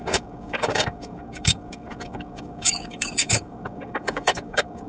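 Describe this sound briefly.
Metal kitchen utensils clinking and clattering as they are moved around in a drawer. The knocks come scattered.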